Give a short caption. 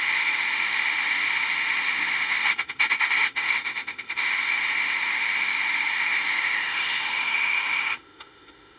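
Static hiss with faint steady tones from the speaker of an IFR FM/AM-1200 service monitor whose receiver is out of lock.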